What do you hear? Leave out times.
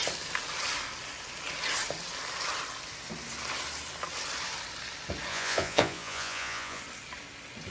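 Chicken pieces frying in oil and masala in a pot, sizzling steadily while a slotted silicone spatula stirs and turns them in repeated scraping strokes.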